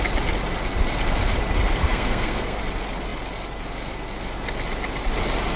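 Wind buffeting the microphone in irregular gusts, a low rumble over a steady faint rushing hiss.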